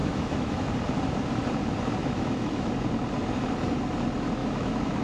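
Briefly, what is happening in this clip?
A Piper PA-28-140 Cherokee's four-cylinder Lycoming engine and propeller, heard from inside the cockpit on final approach and landing, with a steady drone throughout.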